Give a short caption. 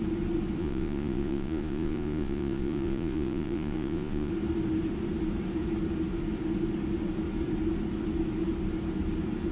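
Steady cabin noise inside a Boeing 787-10 taxiing after landing: an even hum of the engines and air system with a constant low tone, holding the same level throughout.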